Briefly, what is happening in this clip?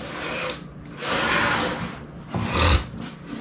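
Handling of a precision screwdriver set in a clear plastic case on a tabletop.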